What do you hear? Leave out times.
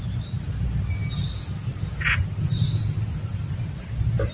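Steady high-pitched insect drone over a low rumble.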